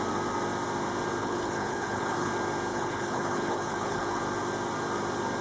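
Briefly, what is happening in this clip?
A steady low hum made of several constant tones, under an even hiss.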